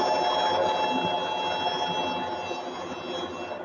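Rotary screw air compressor with a permanent-magnet motor on a variable-frequency drive, giving a steady whine of several held tones that fades away over a few seconds as the machine shuts down. It stops because it has reached pressure and no compressed air is being drawn.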